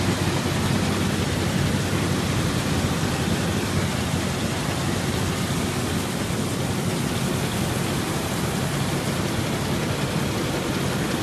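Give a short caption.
Massey Harris 726 combine harvester running while threshing: a loud, steady mechanical din of its engine and threshing works, with a constant low hum under it.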